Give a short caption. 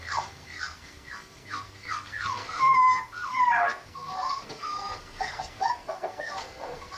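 An eight-and-a-half-week-old Norfolk terrier puppy whining and yipping in a near-continuous run of short, high-pitched calls that slide up and down in pitch, with a few louder yelps, while it plays with a shoe.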